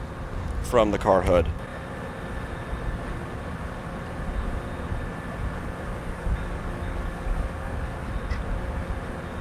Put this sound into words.
Soundscapes > Urban
Ferry between Dauphin Island and Fort Morgan, Alabama docking. Summer late afternoon, engines, passengers, seagulls, wind.